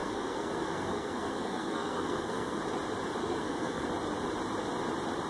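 Steady rushing of a shallow mountain river pouring over a small rocky cascade.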